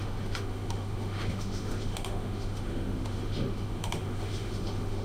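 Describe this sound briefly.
Computer keyboard and mouse clicks, scattered irregularly as a list is pasted into a web form and a button is clicked again and again. A steady low hum runs underneath.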